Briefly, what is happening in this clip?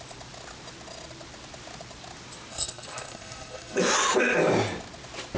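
Airedale terrier puppies playing rough: light scratches and ticks of scuffling.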